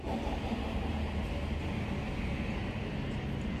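Steady outdoor city traffic rumble with a low drone and no distinct events.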